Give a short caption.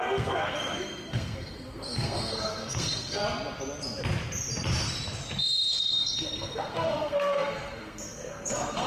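Basketball bouncing repeatedly on a hardwood gym floor as it is dribbled, with sneakers squeaking in short high chirps, all echoing in a large hall.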